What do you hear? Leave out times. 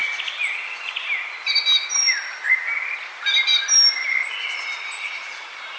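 Birds chirping and singing, many short calls over a steady outdoor hiss.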